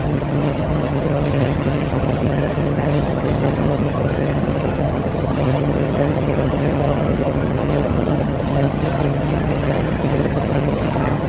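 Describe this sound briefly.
New York City subway train running on an elevated line, heard from inside the car: a steady rumble of wheels on the rails.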